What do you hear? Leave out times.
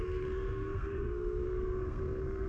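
Honda XRM 125 motorcycle's single-cylinder engine, fitted with a 57 mm big-bore kit and a performance cam, running at high revs under hard acceleration.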